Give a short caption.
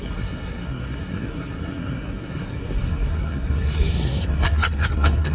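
Electric Tesla Model S Plaid accelerating hard, heard from inside the cabin.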